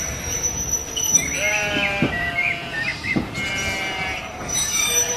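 Sheep bleating several times, over a few sharp clicks.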